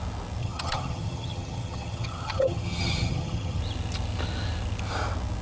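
Diesel locomotive of an approaching CSX freight train: a faint, steady low rumble, with a few sharp clicks scattered through.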